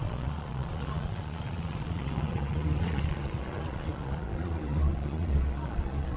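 A motorcycle engine running in the street among voices of passers-by. A steady low drone in the first half, then a louder low rumble about five seconds in.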